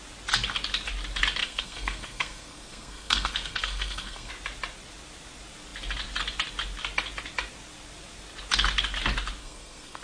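Computer keyboard being typed in four short bursts of quick keystrokes, one word per burst, with pauses of about a second between the bursts.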